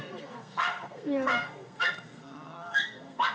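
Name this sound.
dog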